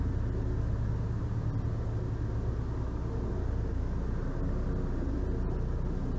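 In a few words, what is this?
rumble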